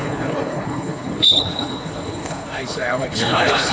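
A referee's whistle sounds once, a short, high blast about one and a half seconds in that fades away over about a second. Spectators' voices carry on underneath and grow louder near the end.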